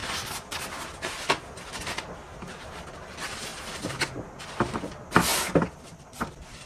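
Scattered small knocks, clicks and brief scrapes of things being handled, with the loudest cluster a little past the middle.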